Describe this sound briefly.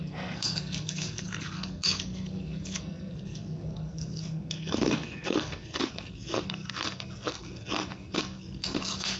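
Powdery refrozen ice crunching as a metal spoon scrapes and breaks through it in a glass bowl, with chewing of mouthfuls of ice.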